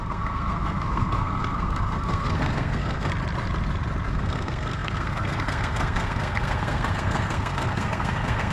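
Small boat's outboard motor running steadily as the boat moves along.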